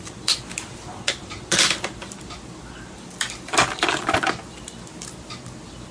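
Makeup items and cases being picked up and handled: a few sharp clicks and clatters, the loudest about one and a half seconds in and a quick cluster of them around three and a half seconds in.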